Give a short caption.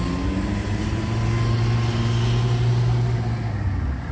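Off-road vehicle engine running under load with a steady low hum.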